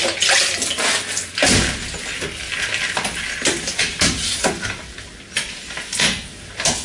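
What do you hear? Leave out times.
Microfiber mop on a long pole scrubbing wet glass greenhouse panes with warm disinfectant solution: faint, irregular wet swishes and wipes.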